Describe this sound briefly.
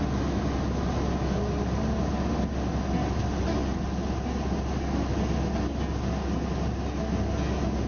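Steady drone of a small single-engine plane's piston engine and propeller, heard from inside the cabin in level flight.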